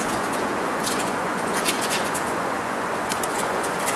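A small bird flying about in a concrete-block loft, heard as short high chirps scattered over a steady hiss.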